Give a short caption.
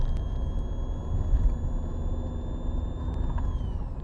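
Steady rumble of the car's engine and tyres heard inside the cabin.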